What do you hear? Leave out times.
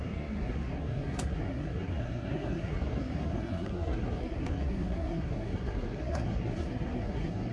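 Steady cabin noise inside an Airbus A350-900 airliner in flight at low altitude: a constant rumble of engines and airflow with a faint steady hum.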